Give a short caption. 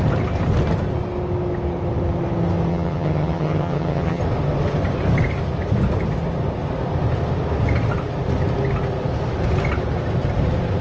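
Cabin noise inside a New Flyer XDE60 articulated diesel-electric hybrid bus: a steady drivetrain and road rumble, with a few brief rattles now and then.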